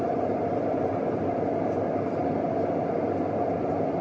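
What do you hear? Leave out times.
Steady cabin noise of a Southwest Airlines Boeing 737 in flight, the engines and the rushing airflow heard from inside at a window seat over the wing.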